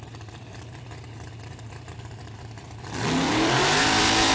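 Supercharged engine of a '23 T altered drag car idling with a low rumble, then about three seconds in revving sharply and holding at high revs for its burnout before the run, very loud.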